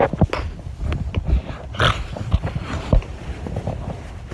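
Handling noise from a phone being carried while walking: scattered soft knocks, rubbing and footsteps, with one sharper knock a little under three seconds in.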